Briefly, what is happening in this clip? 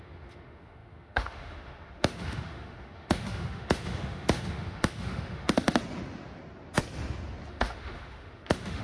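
Aerial firework shells from a Senatore Fireworks display bursting in a steady barrage.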